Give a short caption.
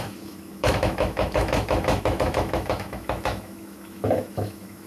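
Wooden spoon stirring a thick stew in a metal pot, with scattered clicks and knocks of spoon against pot over a steady low hum.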